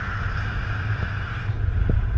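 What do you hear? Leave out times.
Wind buffeting the camera's microphone in paraglider flight.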